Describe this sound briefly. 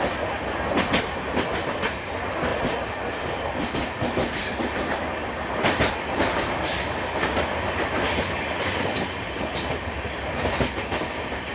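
Train running along the track: a continuous rumble of wheels on rail, with many sharp, irregular clicks and clacks as the wheels pass over rail joints.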